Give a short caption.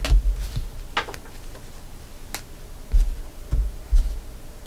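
Trading cards being handled and set down on a table.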